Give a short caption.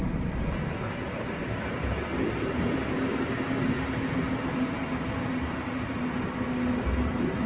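Deep, steady rumbling drone with a low held tone underneath.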